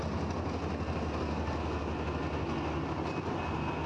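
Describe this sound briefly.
Kubota DC-35 rice combine harvester running steadily as it cuts and threshes rice, its diesel engine and machinery making a continuous hum.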